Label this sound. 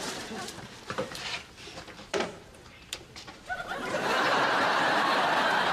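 audience laughter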